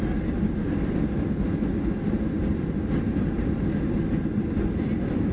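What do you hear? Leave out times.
Steady, loud rumble heard inside the cabin of a Boeing 737-800 rolling out on the runway after touchdown with its spoilers raised: engine noise mixed with the rumble of the wheels and airframe.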